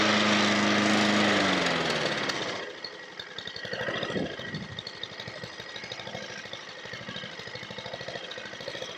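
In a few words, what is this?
lawn mower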